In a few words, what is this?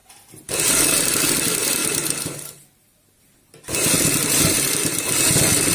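sewing machine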